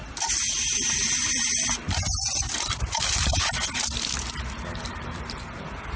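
Water hissing out of a step-on dog water fountain as a German Shepherd presses its paw pedal. The spray starts suddenly about half a second in, with a few sharp clicks and low thumps from the dog working the pedal and spout.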